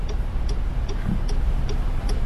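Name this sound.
car indicator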